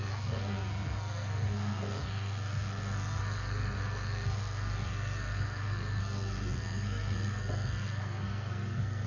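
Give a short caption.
Cordless electric hair clipper buzzing steadily as it shears long hair down to the scalp.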